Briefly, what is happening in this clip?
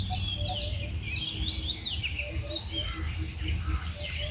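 Several birds chirping and calling, many short notes sweeping downward in pitch, overlapping through the whole stretch, over a faint low hum.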